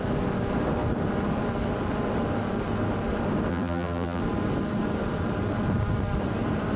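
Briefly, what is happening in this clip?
Quadcopter drone's electric motors and propellers buzzing steadily, heard from the drone's own onboard camera, with a noisy rush of air over the microphone; the pitch wavers a little as the drone moves.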